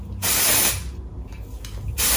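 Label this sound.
aerosol spray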